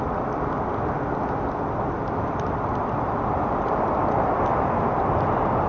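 Steady outdoor rushing noise that swells slightly in the second half.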